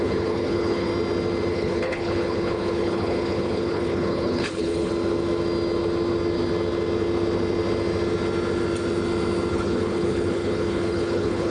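C-707 3-in-1 rice mill and masala grinder running as it pulverizes hard turmeric lumps into powder, with a steady hum and one sharp knock about four and a half seconds in. Near the end the hum drops steadily in pitch as the machine slows down.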